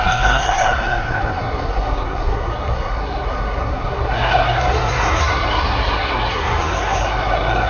whine of a buzz saw sounding in the forest. (sony d50)
Poznań, Poland, 17 March 2016, ~12:00